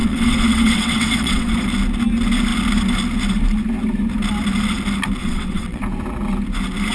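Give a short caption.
Steady rush of wind and water around a sailing yacht's hull as it sails heeled through choppy water in a stiff breeze.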